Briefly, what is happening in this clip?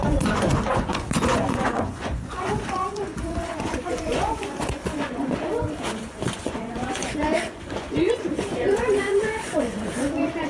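Indistinct talking that the words cannot be made out of, with sharp knocks and rubbing from the phone being handled.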